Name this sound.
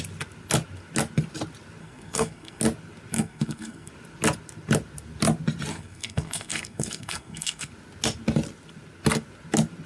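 slime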